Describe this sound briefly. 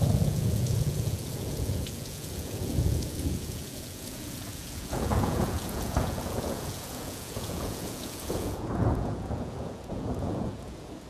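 Steady rain with rolling rumbles of thunder that swell and fade.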